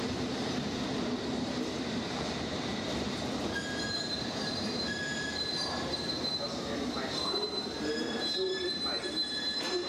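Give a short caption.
London Underground S stock train running in along the platform with a steady, loud rumble of wheels and traction equipment.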